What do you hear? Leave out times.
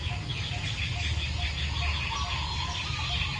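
Birds chirping and calling.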